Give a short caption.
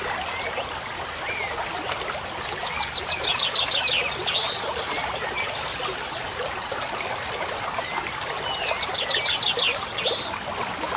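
Steady sound of running water, like a trickling stream.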